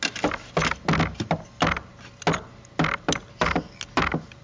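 A mineral specimen being scraped in a scratch-hardness test: a string of short, sharp scrapes and knocks, about three or four a second and unevenly spaced.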